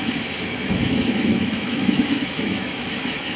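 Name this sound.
thunder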